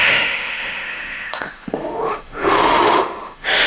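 A mouth-to-lung draw through a Kayfun Lite–style rebuildable tank: a hissing pull of air through the restricted airflow lasting about a second and a half. Two short clicks follow, then two shorter breaths near the end.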